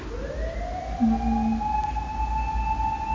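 A faint siren wailing: its pitch rises slowly about half a second in, then holds a long steady high note.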